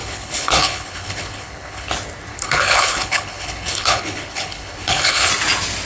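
Utensil stirring thick, stiff dough in a glass mixing bowl: soft scraping with occasional sharp clinks against the glass, the loudest about half a second in and about three and a half seconds in.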